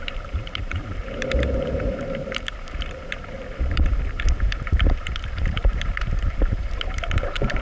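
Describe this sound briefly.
Muffled underwater sound heard through a camera's waterproof housing.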